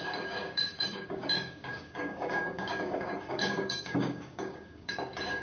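Metal spoon stirring salt into water in a drinking glass, clinking against the glass unevenly, a couple of times a second, as the salt is dissolved.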